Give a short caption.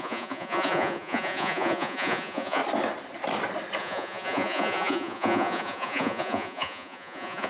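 A wind chime being unboxed: cardboard box and paper packing rustling and tearing, with repeated clicks, knocks and light clinks as the contents are handled.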